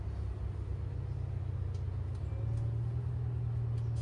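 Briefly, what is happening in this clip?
Cabin sound of a New Flyer XD40 Xcelsior diesel city bus under way: a steady low engine and road rumble with a faint whine.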